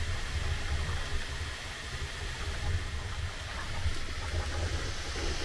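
Bambu Lab X1 Carbon 3D printer running near the end of a print: steady whirring of its fans over a heavy low hum. Short buzzes of the moving print head come in near the end.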